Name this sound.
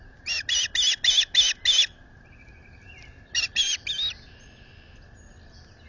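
osprey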